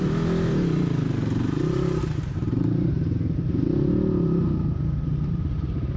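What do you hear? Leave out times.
Dirt bike engine running at low speed.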